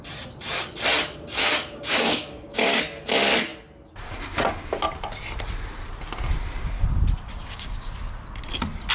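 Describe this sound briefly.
Cordless drill boring holes for cable cleats into a pebbledash-rendered wall.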